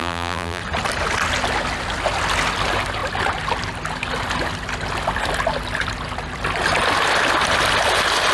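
Small river waves lapping at the shoreline, with a louder wash of water about six and a half seconds in. A faint steady low hum runs underneath.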